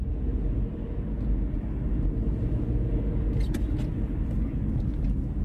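Steady low rumble of a car driving, road and engine noise heard inside the cabin, with a couple of light clicks about three and a half seconds in.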